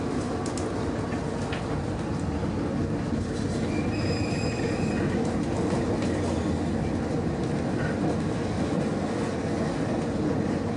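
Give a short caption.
Trieste–Opicina tram car running on its rails, heard from inside the car with the windows open: a steady rumble of wheels and running gear.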